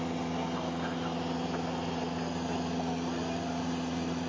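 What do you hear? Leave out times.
A Cessna 172's piston engine and propeller droning steadily in flight, heard inside the cabin: a strong, even low hum with a broad hiss above it.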